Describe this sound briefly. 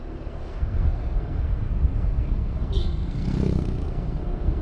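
Motorcycle running along city streets, with wind noise on the camera's microphone.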